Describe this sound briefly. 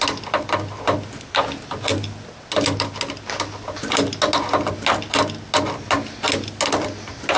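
Wrench working the brass tube nuts on a Rheem water heater's gas control valve, metal clicking and tapping on metal in rapid, irregular clusters as the fittings are turned and tightened. A faint low hum runs underneath.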